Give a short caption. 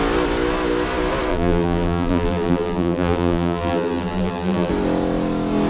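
Ford Mustang race car's V8 engine at racing revs, heard from inside the cockpit, its pitch climbing under acceleration and dropping back again and again through gear changes and corners.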